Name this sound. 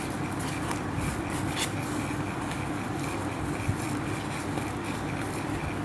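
hand sewing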